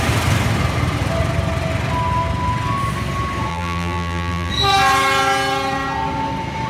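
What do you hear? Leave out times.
Diesel locomotive hauling passenger coaches past with a heavy engine rumble.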